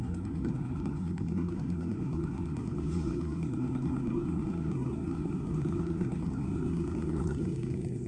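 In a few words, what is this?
car engine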